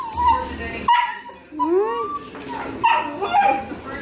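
Young puppies whining and yipping: about five short calls, each rising and falling in pitch.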